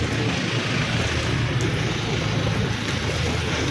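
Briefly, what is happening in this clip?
Steady rushing background noise, outdoors, with a few faint clicks scattered through it.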